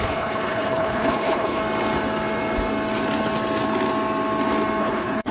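Robot vacuum cleaner running: a steady whir of its suction fan with a thin whine over it. It drops out for an instant near the end and picks up again with a slightly different tone.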